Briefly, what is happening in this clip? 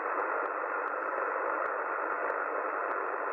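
Yaesu FT-450 transceiver receiving in USB on CB channel 27: a steady, loud rush of static hiss squeezed into the narrow voice-band filter, with no station coming through.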